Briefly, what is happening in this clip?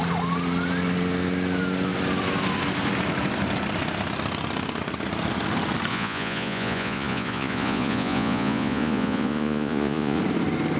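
Many motorcycles riding past one after another, their engines running and rising and falling as each goes by.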